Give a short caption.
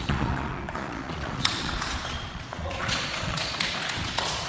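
Table tennis rally.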